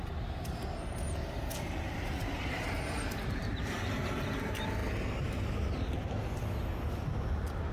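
Road traffic on a busy street: a steady low rumble, with a vehicle swelling past about four seconds in.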